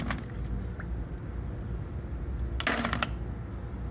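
Loose, separate ice cubes clinking as a hand rummages through an ice maker's bin, with a few light clicks early and a sharper clatter of ice about three seconds in.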